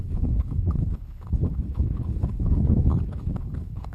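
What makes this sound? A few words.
horse hooves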